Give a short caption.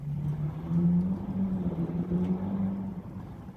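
Supercar engines running and revving, the engine note shifting up and down.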